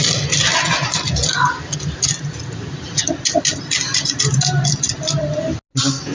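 Butter paper crinkling and crackling as a hand presses it flat into the bottom of a metal pot, with a quick run of sharp crackles in the middle; it breaks off abruptly near the end.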